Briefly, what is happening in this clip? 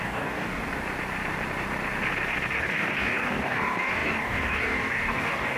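Indoor racing kart driven at speed, picked up by an onboard camera: a steady muffled hiss and rumble.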